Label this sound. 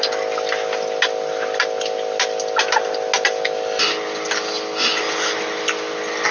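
clicks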